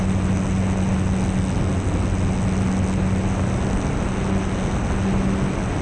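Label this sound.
RC plane motor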